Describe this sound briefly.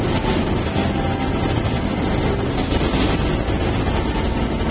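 Steady mechanical running noise as the aluminium panel of a vertical lift flood barrier is hoisted up its frame.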